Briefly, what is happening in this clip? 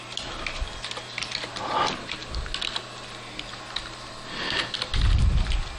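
Typing on a computer keyboard: a run of quick, irregular key clicks.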